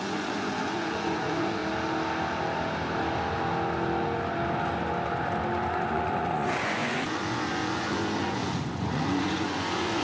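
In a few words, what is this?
race car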